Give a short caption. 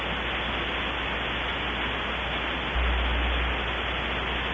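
Steady static hiss from a wildlife webcam's microphone.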